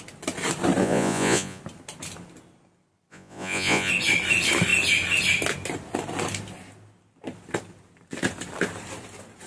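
Scissors cutting and slitting packing tape on a cardboard box, with the cardboard and bubble wrap rustling as the box is opened. The scraping and crackling come in spells with short quiet gaps, the longest spell about three and a half seconds in.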